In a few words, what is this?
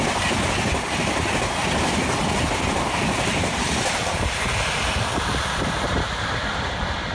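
passenger train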